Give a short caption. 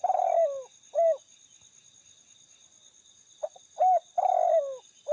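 Spotted dove (tekukur) call.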